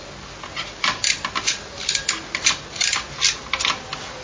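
Modular crimping tool squeezed on an RJ45 plug: a quick run of sharp metallic clicks, starting about a second in and stopping shortly before the end.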